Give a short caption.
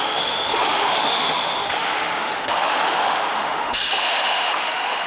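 Badminton rally.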